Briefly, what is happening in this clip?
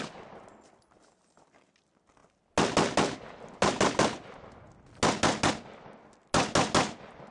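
AR-15 carbine fired in quick strings of about three to six shots.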